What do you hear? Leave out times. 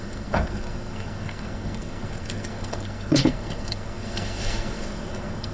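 Small clicks and knocks of objects being handled.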